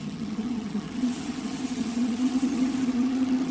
Soundscapes > Nature
Wind singing
Wind moving through electricity cables produces a howling, ghostly, and eerie effect. Field recording, taking advantage of the electric wires acting as an instrument's strings, as the wind rushes through them.
eerie, field, ghostly, haunting, howling, recording, singing, spooky, wind